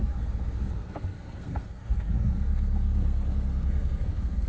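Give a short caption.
Skoda Octavia II engine heard from inside the cabin, revving in surges as the car labours on a wet, steep dirt slope, with scattered short knocks from the car working over the rough ground.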